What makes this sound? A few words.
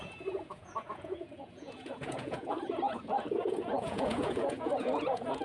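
guinea pig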